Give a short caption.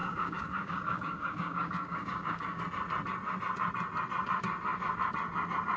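Model train running slowly: a BR 50 model steam locomotive moving freight wagons over the track and switches, with a rapid, even ticking and a hum that grow louder as the locomotive comes closer.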